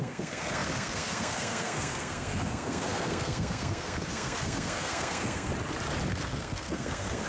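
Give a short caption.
Storm wind buffeting the microphone over waves breaking and washing up a pebble shore, rising and falling in gusts.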